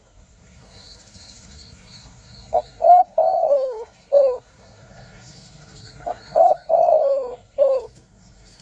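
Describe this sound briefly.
Spotted dove cooing.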